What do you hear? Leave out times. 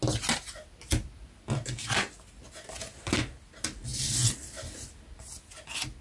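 A deck of tarot cards being shuffled by hand: faint, irregular clicks and slaps of the cards, with a couple of longer swishes of cards sliding against each other.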